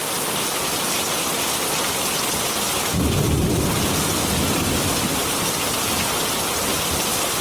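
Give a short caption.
Steady, even rain-like hiss.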